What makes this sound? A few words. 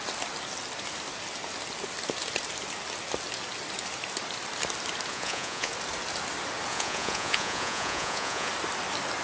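rain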